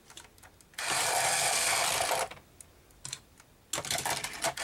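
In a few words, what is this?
toy track motor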